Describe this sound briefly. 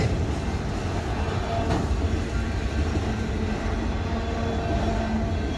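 Freight train of autorack cars rolling past: a steady rumble of steel wheels on rail with an occasional sharp clack and a faint squeal now and then.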